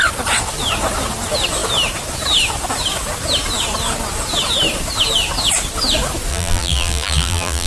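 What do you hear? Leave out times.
A flock of free-range chickens clucking and chirping.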